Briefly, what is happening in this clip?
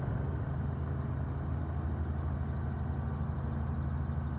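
Robinson R44 helicopter heard from inside the cabin during takeoff: its piston engine and rotor running loud and steady, with a strong low hum.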